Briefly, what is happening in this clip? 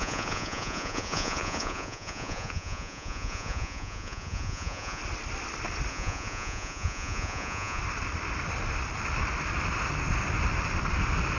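Steady rushing wind noise on the microphone.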